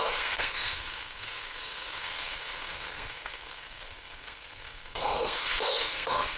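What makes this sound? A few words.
wok sizzling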